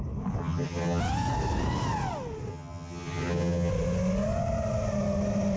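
FPV quadcopter's brushless motors and 5-inch three-blade props whining through the onboard camera's audio. The pitch rises and falls with the throttle: it climbs early on, dips about two and a half seconds in, then settles into a steadier whine. A constant low rumble runs underneath.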